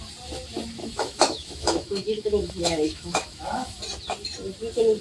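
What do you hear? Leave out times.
Metal ladle stirring and scraping in a metal kadhai as food fries in hot oil.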